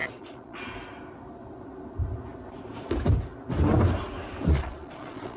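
A few soft thumps and rustles of a person dropping into an upholstered armchair and handling a book, clustered in the second half; a couple of short clicks come right at the start.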